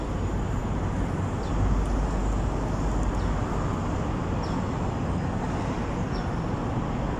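Steady outdoor city background noise, with a few short high bird chirps one to three seconds apart.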